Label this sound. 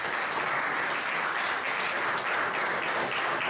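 applause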